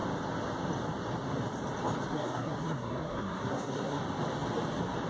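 Steady running noise heard inside a Bombardier Flexity Outlook streetcar as it pulls away, an even rumble and hiss with no clear tone.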